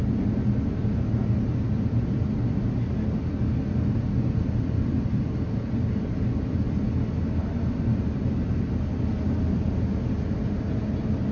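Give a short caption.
Steady low drone inside the cabin of an Airbus A350-900 on the ground, its Rolls-Royce Trent XWB engines running at idle.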